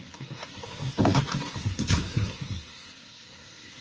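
Kittens' paws scampering and scuffling on wooden deck boards as they bat an acorn about: an irregular run of soft thumps and sharp taps that stops about three seconds in.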